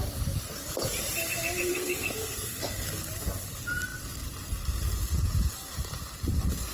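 Rib eye steak sizzling on a charcoal kettle grill's grate while it is seared on its edge, held in metal tongs. A sharp click about half a second in.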